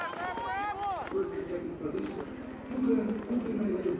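Indistinct voices, not the commentary, with louder, higher calls in about the first second, then quieter talking.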